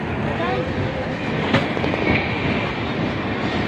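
Passenger train pulling slowly out of a station, heard from an open coach door: a steady rumble of the moving coach, with one sharp click a little before halfway and faint voices from the platform.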